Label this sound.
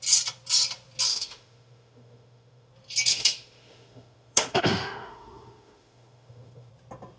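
ratchet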